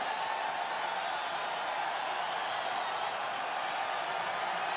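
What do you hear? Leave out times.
Stadium crowd cheering steadily for an interception returned for a touchdown.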